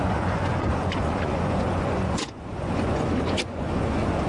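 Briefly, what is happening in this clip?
Scattered clicks and knocks from a hand working the fold-out storage bin under a pickup's rear seat, over a steady low hum.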